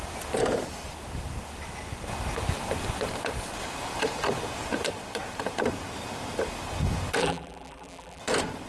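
Plastic centre cap being fitted and pressed onto a riding mower's steering wheel hub: a string of light clicks and taps, with a few louder snaps near the end as it is pushed home.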